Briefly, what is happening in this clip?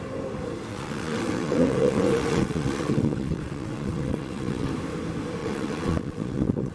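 Jet ski engine running hard.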